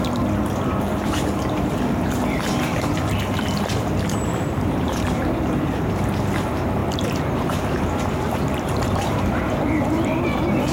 Zürich, Mythenquai, Schweiz - Sonntag morgen
Kleine Wellen, Lienenflugzeug, Kinder, Eltern, Kirchengeläut.